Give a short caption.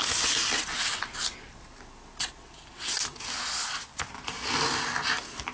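A sheet of origami paper being folded and creased by hand. It gives repeated stretches of paper rustling and scraping as fingers press and slide along the folds, with a few sharp crackles between them.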